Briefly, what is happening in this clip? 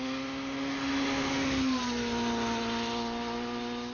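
1994 Honda CBR600F2 sport bike's inline-four engine, fitted with a Yoshimura RS3 exhaust, passing by at steady throttle through a curve.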